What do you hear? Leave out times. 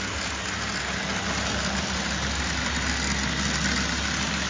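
OO scale model diesel train running on the layout track: a steady low hum and rumble from the locomotive's motor and wheels, with even noise over it and no breaks.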